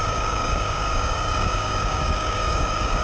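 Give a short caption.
BMW R 1200 GS boxer-twin engine running as the motorcycle rides along, heard from a camera at the handlebars: a steady low rumble with an even whine.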